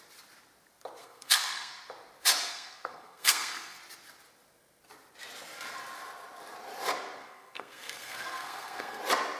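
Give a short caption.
Filler knife spreading and scraping polyfiller along the plaster reveal beside a uPVC window frame: a series of uneven scraping strokes, some starting with a sharp tap.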